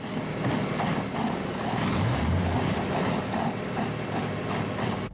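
Fire hoses spraying foam in a steady rushing hiss, with irregular mechanical clattering underneath. It cuts off suddenly near the end.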